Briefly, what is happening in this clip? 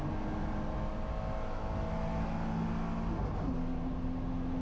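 BMW M3 race car's straight-six engine running hard around the track, heard from inside the cockpit.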